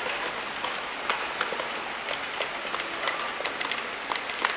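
Horizontal automatic labeling machine running steadily, with labeled tubes clattering in irregular clicks as they come off the roller conveyor and slide down a metal chute into a cardboard box; the clicks grow thicker and loudest near the end.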